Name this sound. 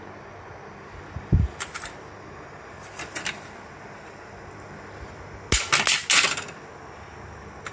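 tape measure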